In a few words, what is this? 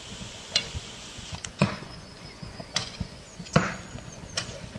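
arrow shots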